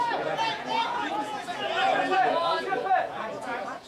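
Indistinct shouting and calling voices across a rugby pitch, too far off to make out words, with a couple of louder calls about two and a half and three seconds in.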